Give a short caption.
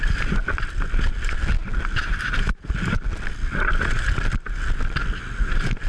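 Orange 5 full-suspension mountain bike descending a dirt trail: a constant rumble of tyres and wind on the camera's microphone, with frequent knocks and rattles as the bike jolts over roots and rocks.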